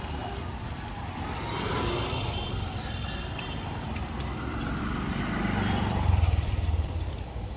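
Street traffic noise with a motor vehicle's engine passing close by, swelling to its loudest about six and a half seconds in.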